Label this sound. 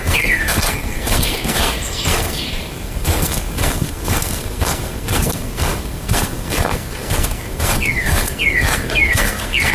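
footsteps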